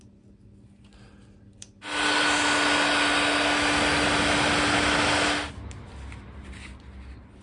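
Electric heat gun switched on about one and a half seconds in, blowing steadily with a hum for about three and a half seconds, then switched off. It is shrinking a heat-shrink sleeve over a freshly soldered wire joint.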